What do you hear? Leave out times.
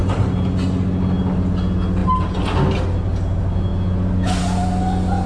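Steady low drone of a ferry's engines heard on its enclosed car deck.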